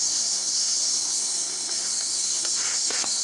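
Steady high-pitched drone of insects, with a few faint ticks in the second half.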